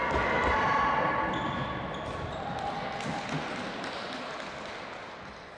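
Players shouting and cheering, echoing around a large sports hall, dying away about a second in. Scattered footfalls and shoe squeaks on the wooden court floor follow.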